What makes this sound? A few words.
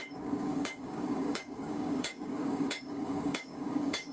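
hammer on anvil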